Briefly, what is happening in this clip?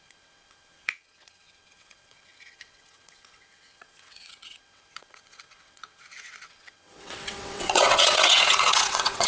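A few light taps and a single sharp click.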